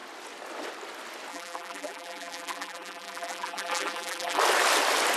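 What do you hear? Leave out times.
Water lapping and trickling, growing slowly louder.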